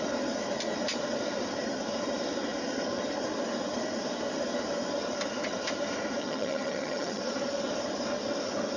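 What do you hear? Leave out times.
Homemade waste-oil furnace burner, fed with air, propane and waste oil, running steadily: a loud, even rushing noise with a steady hum. A few light clicks sound over it.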